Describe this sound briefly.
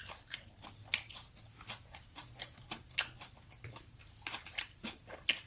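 Close-miked chewing of crispy fried breakfast food, hash brown and bacon, with many quick wet clicks of the mouth and a few longer crunchy bites.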